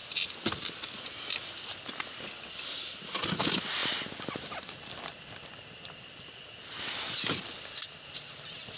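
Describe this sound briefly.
Handling noises: rustling of clothing and small clicks and knocks as hands work an ice-fishing rod and bait.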